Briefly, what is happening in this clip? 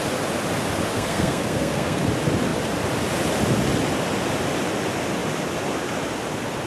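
Ocean surf washing over and cascading off rocky shoreline shelves.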